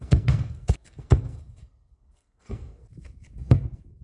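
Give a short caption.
Repeated dull thuds of a football being kicked.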